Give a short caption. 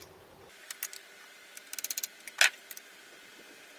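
Steel hand tools working on a clamp and a metal casting: scattered sharp metallic clinks and taps.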